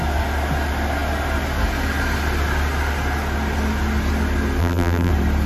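PESA Link diesel multiple unit idling while stationary, a steady low hum heard inside the passenger saloon.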